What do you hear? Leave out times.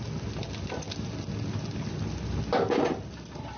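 Egg-coated bread toast sizzling in oil in a frying pan, with scrapes and taps of a spoon and a spatula against the pan.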